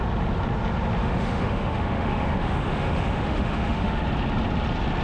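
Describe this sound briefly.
Steady road traffic noise heard from a vehicle moving through city streets: engine and tyre rumble from close buses and traffic.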